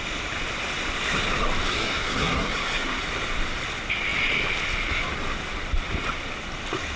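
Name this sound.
river rapids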